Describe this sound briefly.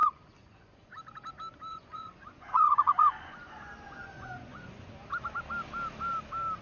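Zebra dove (perkutut) cooing.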